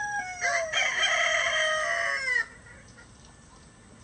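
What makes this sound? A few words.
rooster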